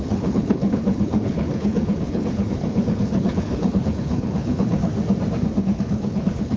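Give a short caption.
Narrow-gauge steam train hauled by tank locomotive 99 236, heard running on the line: a steady rumble and rhythmic clatter of wheels on the track with some steam hiss.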